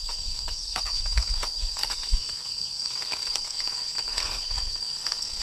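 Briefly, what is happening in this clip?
Insects droning steadily at a high pitch, with scattered rustling and footstep-like crunches in vegetation and a few low rumbles.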